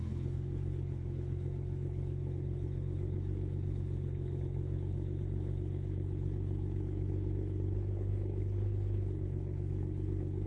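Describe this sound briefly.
BMW 335i's turbocharged straight-six heard at the tailpipe through a muffler-delete exhaust, with the mufflers removed and everything else stock.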